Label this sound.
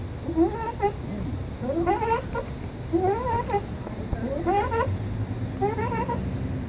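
swing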